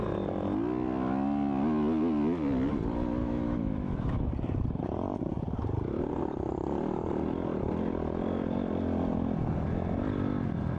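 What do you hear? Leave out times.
Dirt bike engine under load on a trail ride, its revs rising and falling repeatedly as the rider works the throttle.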